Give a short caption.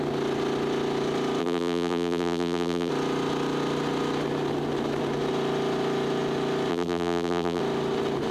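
1969 Corvette race car's V8 engine running under load at racing speed, heard from inside the cockpit.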